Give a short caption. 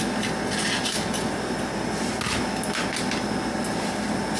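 Scattered light clicks and rustles from hands handling kitchen packaging while seasoning meat on foil.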